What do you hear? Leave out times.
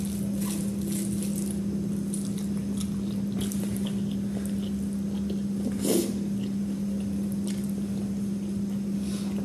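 A person eating chicken biryani by hand: quiet chewing and the rustle of fingers working rice on a plate.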